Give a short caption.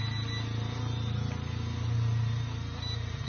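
Small quadcopter drone hovering low, its propellers whirring steadily.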